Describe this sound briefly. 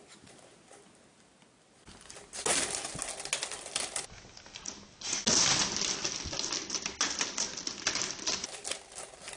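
Vertical window blinds clattering in a rapid run of clicks and rattles as a Pomeranian puppy thrashes about in its bed against them.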